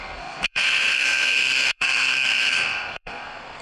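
Basketball arena horn sounding one steady blast of about two seconds, starting under a second in, over the gym's crowd noise. The audio cuts out briefly several times, once in the middle of the blast.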